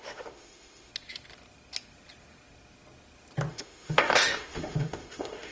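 Light metal clicks and clinks of a small wrench on the collet of a flexible-shaft rotary tool handpiece as a carving bit is changed. A few louder knocks and clatters follow about three and a half seconds in, as tools are handled on the bench.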